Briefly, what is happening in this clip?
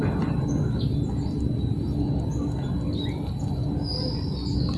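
Puppies suckling at their mother's teats.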